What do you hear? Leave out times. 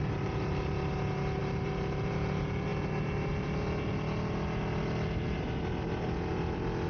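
Ducati Panigale V4 superbike engine and exhaust under way, its note climbing steadily as it accelerates.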